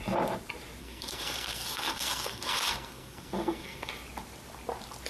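Aluminium foil wrapper crinkling in a few short rustles as a foil-wrapped gyro is handled and set down, loudest about two and a half seconds in, along with small handling noises from the cap of a hot sauce bottle being opened.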